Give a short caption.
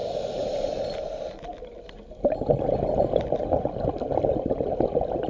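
Scuba diver breathing through a regulator: a short hissing inhale.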